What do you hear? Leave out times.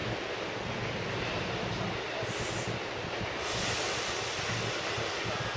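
A 285 series electric sleeper train standing at a station platform: a steady low hum under a continuous rumble, with two short hisses.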